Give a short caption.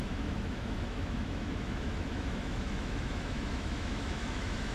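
Steady rush of air from the dash vents as the truck's AC blower fan runs, with the 6.2-litre V8 idling underneath. The freshly replaced AC compressor is engaged.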